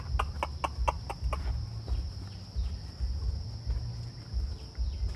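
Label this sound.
animal calls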